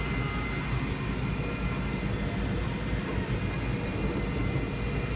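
Steady engine and road rumble heard from inside the cabin of a moving bus.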